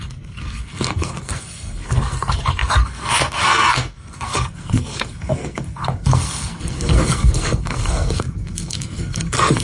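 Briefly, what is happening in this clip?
Paper rustling and crinkling as hands rummage through a wooden box of paper tickets and scraps, with scattered light taps.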